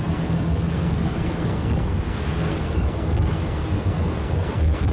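Twin 400 hp Mercury outboards running at speed as the boat banks through a hard turn, with the rush of water and spray off the hull and heavy wind buffeting on the microphone. The sound stays loud and steady.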